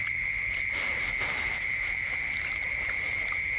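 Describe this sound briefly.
Steady, high-pitched chirring of night insects in a rice field, with occasional splashes and squelches of hands working in shallow muddy water.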